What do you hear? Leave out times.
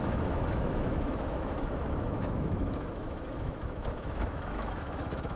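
Motor vehicle running on the move, most likely the vlogger's motorcycle, with heavy wind rumble on the microphone.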